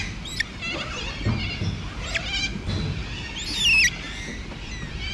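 Birds calling and chirping, with one louder call about three and a half seconds in that falls in pitch, over a steady low rumble.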